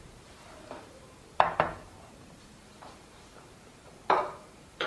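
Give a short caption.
White ceramic bowls and plates clinking as they are set down and stacked on a tabletop.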